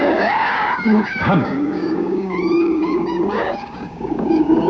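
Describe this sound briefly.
Creature roaring and growling, rising and falling in pitch with short breaks, as a horror-film monster sound.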